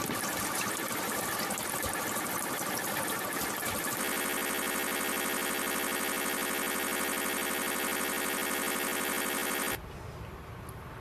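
Tap water running from a kitchen faucet into a sink and splashing over a wet tie-dyed shirt, with fabric being handled at first. About four seconds in it settles into a steady stream with a humming tone, which drops away shortly before the end.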